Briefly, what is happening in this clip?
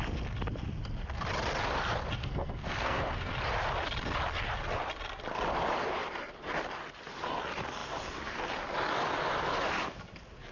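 Skis scraping over hard, icy snow, the hiss rising and falling in surges with each turn.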